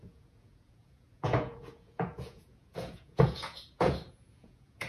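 Rummaging: about six separate knocks and rustles of things being moved about while searching for a stored item, starting about one and a half seconds in.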